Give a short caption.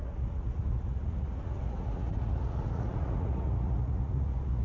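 Low, steady rumble of a car driving on a city street.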